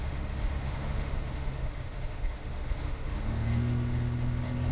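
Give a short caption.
Can-Am Maverick X3 side-by-side's turbocharged three-cylinder engine driving off-road, heard from the cockpit, its pitch climbing and dropping again several times as the throttle is opened and eased off.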